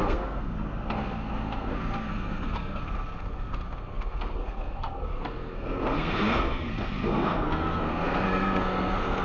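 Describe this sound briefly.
Motocross bike engine being ridden hard, its revs rising and falling as the rider accelerates and shifts.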